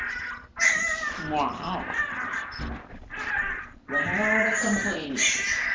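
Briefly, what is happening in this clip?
Litter of young bulldogge puppies crying and squealing in a continuous run of short high-pitched cries.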